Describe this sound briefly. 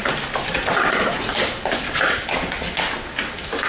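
Young puppies suckling at their mother: faint, irregular smacking and clicking.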